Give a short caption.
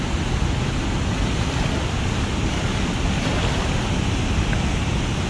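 Wind rumbling on the microphone over river water washing against a rocky riprap bank.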